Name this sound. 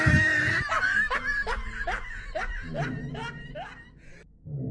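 laughter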